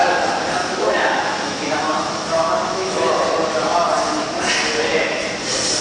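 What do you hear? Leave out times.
Indistinct voices talking in a large, echoing gym hall.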